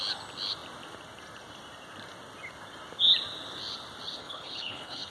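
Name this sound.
bird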